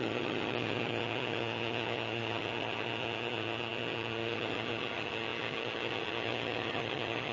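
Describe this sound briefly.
Small electric motors of a scale model tank's engine bay running: cooling fans, flywheel and fan-clutch drives whirring steadily with a high whine, a few of their tones shifting during the run.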